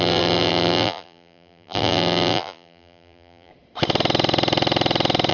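Airsoft rifle firing three full-auto bursts, each a fast even rattle of shots: about a second, then a shorter one, then a longer one of about two seconds.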